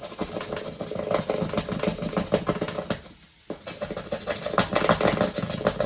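Rapid back-and-forth scratching of a small hand tool rubbing the coating off a scratch-off spot on a cardstock savings challenge card. It comes in two bouts with a brief pause about three and a half seconds in.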